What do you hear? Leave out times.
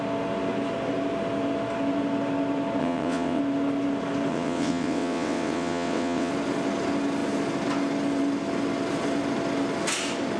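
35mm film projector starting up and running steadily, a mechanical hum with several steady tones over a whirr.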